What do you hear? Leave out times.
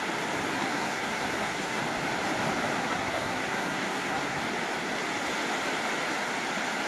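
Sea waves washing onto a beach: a steady, unbroken rush of surf.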